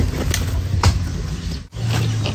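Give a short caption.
Farmyard poultry clucking.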